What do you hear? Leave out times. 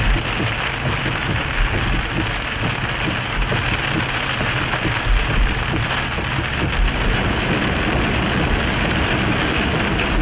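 Heavy rain pattering on a moving car's windshield and roof, heard from inside the cabin, with tyres hissing on the wet road.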